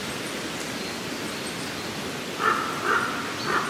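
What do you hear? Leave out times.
An animal calling in three series of four or five short, evenly spaced calls.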